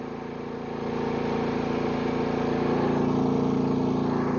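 Predator 9500 inverter generator's 459cc gasoline engine running steadily under heavy electrical load, near the point where its overload light comes on. It gets louder about half a second in and then holds.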